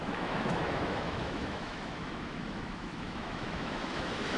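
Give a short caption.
Sea waves breaking on a beach.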